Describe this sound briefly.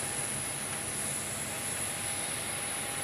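Parked Boeing 737 jet airliner running steadily, a continuous high-pitched whine over an even rumble.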